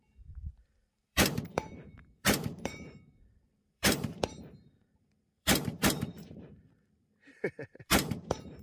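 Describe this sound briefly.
A 5.56 AR-15 rifle firing a string of about twenty shots, some single and some in quick pairs and triples. A short high ring from steel target plates being hit follows several of the shots.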